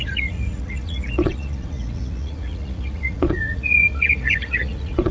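Small birds chirping over a steady low rumble, with four brief knocks spaced about one and a half to two seconds apart, from miniature clay brick wall pieces being set down on sand.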